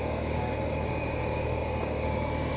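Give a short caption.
Steady low hum of a boat's engine running, with a faint steady high whine above it.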